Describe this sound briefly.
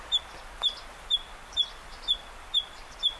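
Common nightingale calling.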